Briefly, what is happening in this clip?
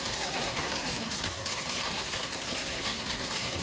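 Hailstones pelting a small boat's deck and fittings: a dense, continuous rattle of many small ice impacts.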